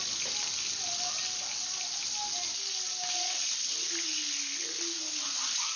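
Hilsa fish pieces sizzling steadily in hot oil in a metal kadai. They are turned over with a metal spatula in the second half.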